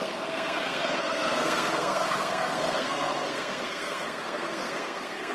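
Distant engine noise of something passing, swelling to a peak about two seconds in and then slowly fading.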